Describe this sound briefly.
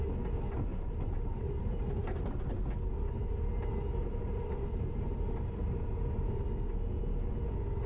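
Bobcat T650 compact track loader's diesel engine running steadily under working load while grading dirt, heard from inside the cab, with a constant whine over a deep rumble.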